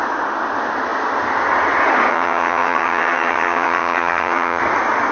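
Road traffic on a main road: a steady rush of passing vehicles that swells about halfway through and then eases off.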